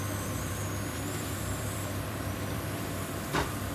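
Steady low hum of kitchen background noise, with one sharp knock near the end.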